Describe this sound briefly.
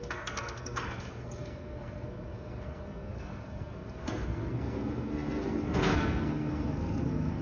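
Freight elevator doors and gate sliding.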